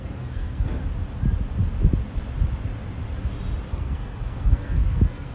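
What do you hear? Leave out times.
Wind rumbling and gusting on the microphone, with a steady low hum of a vehicle engine in the background.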